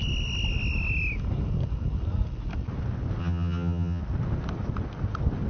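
A whistle blown once, a steady high note lasting about a second and a half at the start, followed by scattered hoofbeats of polo ponies on turf. Wind rumbles on the microphone throughout.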